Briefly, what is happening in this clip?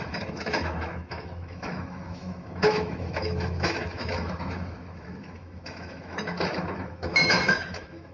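Komatsu hydraulic excavator bucket scraping and clanking against a pile of stone blocks, a string of irregular metal-on-rock knocks and clinks, with the excavators' diesel engines running steadily underneath.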